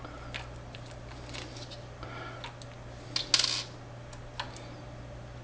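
Small clicks and snips of plastic 3D-printer extruder parts being worked with flush-cutting clippers as the drive gear is freed from the housing, with a short louder rasp a bit past halfway and a sharp click near the end.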